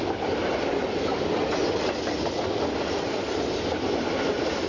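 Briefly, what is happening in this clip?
Freight train's covered wagons rolling past close by: a steady, loud rolling noise with the clickety-clack of the wheels over the rail joints.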